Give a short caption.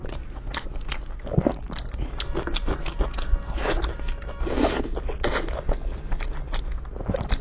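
Close-miked eating: biting into and chewing a braised deboned pork knuckle, a dense run of sharp, irregular clicks.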